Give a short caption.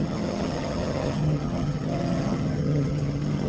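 Dirt bike engine being ridden hard, revving up and down over and over, its pitch climbing and dropping with each throttle change and gear shift.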